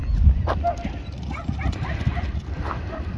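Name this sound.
animal calls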